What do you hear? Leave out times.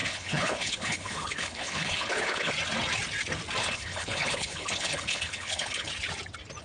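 Dishes being washed by hand in a kitchen sink: water trickling and splashing.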